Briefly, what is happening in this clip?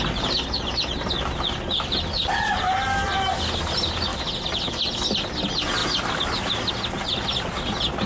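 A brood of newly hatched upgraded native chicken chicks peeping constantly in a brooder, a dense chorus of short, high peeps. A few lower, longer gliding calls stand out now and then.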